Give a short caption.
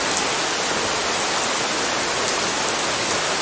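Steady rain: an even, unchanging hiss of rainfall with a few faint drop ticks.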